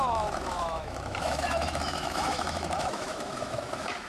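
Skateboard wheels rolling over brick paving, a steady rumble that stops about three seconds in, with a brief voice calling out at the start.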